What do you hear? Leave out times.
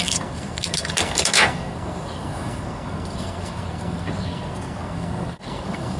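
Handling a ration heating kit.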